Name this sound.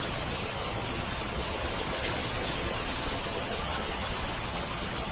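cicada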